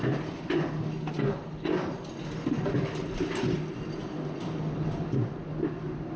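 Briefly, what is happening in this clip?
Alpine coaster sled running along its steel twin-rail track.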